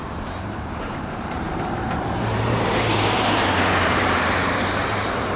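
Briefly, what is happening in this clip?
Steady distant road-traffic hum.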